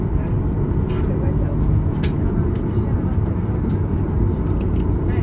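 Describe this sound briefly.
Cabin noise inside a Boeing 737 taxiing after landing: a steady low rumble of the engines and the rolling airframe.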